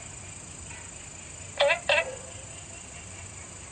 Frog calls, Small ecological pool
Zoom H2n MS+XY